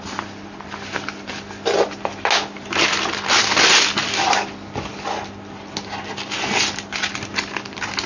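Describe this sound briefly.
Lens packaging being handled: a nylon drawstring pouch rustling and plastic wrap crinkling in irregular bursts.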